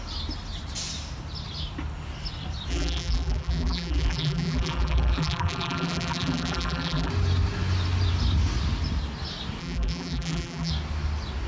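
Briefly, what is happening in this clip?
Outdoor ambience.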